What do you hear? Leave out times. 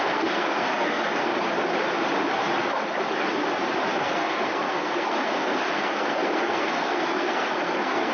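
Steady rushing background noise with no pitch or rhythm, like wind or distant running water.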